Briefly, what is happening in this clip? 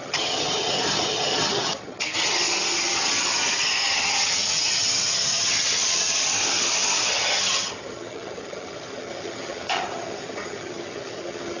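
Abrasive chop saw cutting 2x4 steel tubing to length.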